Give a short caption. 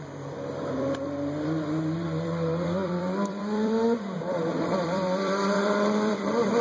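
Turbocharged Suzuki Hayabusa inline-four engine in a sandrail, driving with its revs rising and falling several times.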